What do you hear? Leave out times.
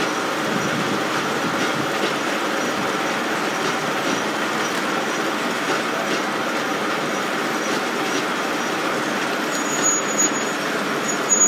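Reeves sawmill running steadily: the spinning circular head saw and its drive and carriage machinery make a continuous mechanical hum with steady tones.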